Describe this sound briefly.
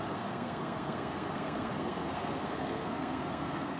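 Diesel High Speed Train with Class 43 power cars moving through the station: a steady engine drone mixed with wheel and track noise.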